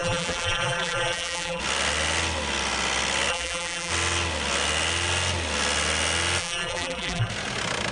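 Ford Transit van's engine being revved by hand at the throttle linkage in a series of short swells for about seven seconds, then settling back to a steady idle. It is running nicely.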